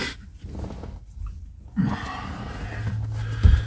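A man breathing as he bends over to put on his trainers: a few short breaths, then a steadier quiet breathy sound from about halfway.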